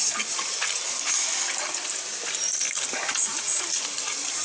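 Someone eating: chewing, with small scattered clicks of chopsticks against dishes.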